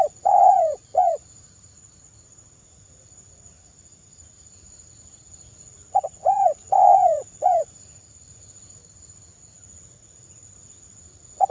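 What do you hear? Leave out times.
Spotted dove (tekukur) cooing.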